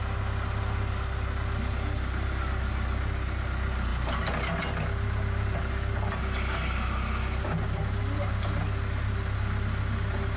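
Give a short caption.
JCB 3CX backhoe loader's diesel engine running steadily under load while the backhoe arm drags soil. A few sharp knocks sound over it.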